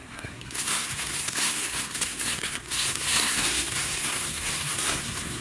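A plastic food wrapper being crinkled and torn open by hand. It is a dense crackle that starts about half a second in and goes on for about five seconds, with a loud crackle near the end.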